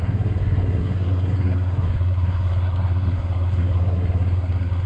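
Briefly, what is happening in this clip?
Suzuki Boulevard M50 motorcycle's 805 cc V-twin engine running as the bike is ridden off.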